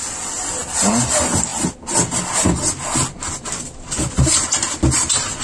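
Cardboard box and packaging insert scraping and rustling, with small irregular knocks, as an electric kettle is worked out of its packaging.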